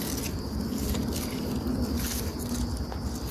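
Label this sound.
background noise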